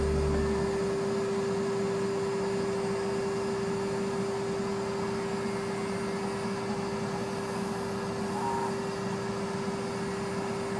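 Skate sharpening machine's grinding wheel running with a steady hum while a figure skate's steel blade is ground along it, throwing sparks.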